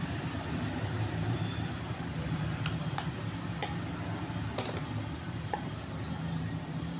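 A few short, sharp plastic clicks from a squeeze bottle of chili sauce as its flip cap is snapped shut and the bottle is set down, over a steady low background rumble.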